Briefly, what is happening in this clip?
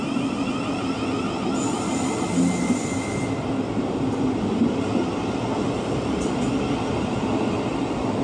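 Electric multiple-unit trains on the rails: first a steady rumble of wheels as a train runs past the platform.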